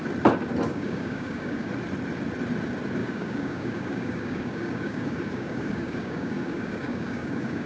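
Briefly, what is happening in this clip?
A steady, even hum like a small motor or fan running.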